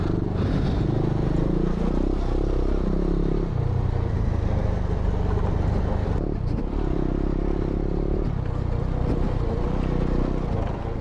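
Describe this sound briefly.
Motorcycle engine running while riding, its pitch dipping and climbing again several times with throttle and gear changes.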